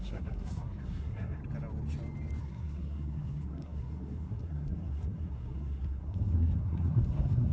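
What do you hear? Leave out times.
Low, steady rumble of a moving car's road and engine noise heard from inside the cabin.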